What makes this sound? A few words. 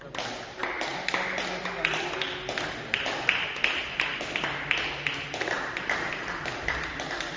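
table tennis ball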